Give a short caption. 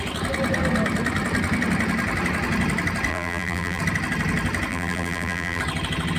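Bajaj Pulsar 150's single-cylinder DTS-i engine idling with a jangling metallic rattle, which the mechanic puts down to a slack timing chain.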